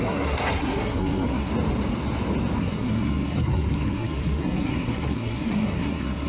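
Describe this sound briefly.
Passenger train running at speed, heard from inside the coach: a steady rumble of the wheels on the rails, with a few sharp clicks now and then.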